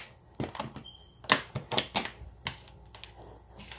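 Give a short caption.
Toy letters, numbers and plastic tile frames being handled and set down on a hard board.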